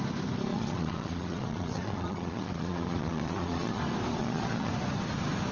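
Motor vehicle running steadily, with road noise and people talking over it.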